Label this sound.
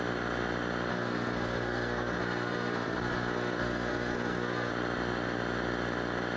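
electrical hum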